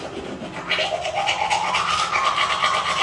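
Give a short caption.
Teeth being brushed with a toothbrush.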